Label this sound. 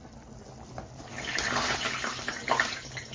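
simmering sauce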